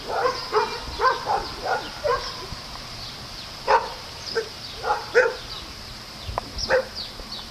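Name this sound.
dog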